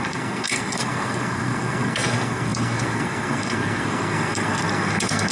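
Light metallic clicks and ticks at irregular intervals as a spoke wrench turns the nipple on a bicycle spoke and knocks against the neighbouring spokes, with a quick pair near the end.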